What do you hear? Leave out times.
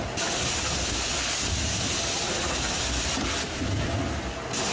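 Carpet extraction wand working carpet.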